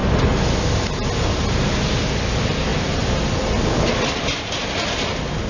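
Amada Pega 357 CNC turret punch running: a loud, steady machine noise with a few sharp clicks.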